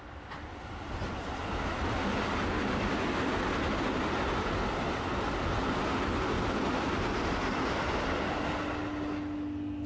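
Metro train running through the station: a loud, steady rumble and rush of noise that swells up over the first couple of seconds and then holds, with a steady low tone joining in near the end.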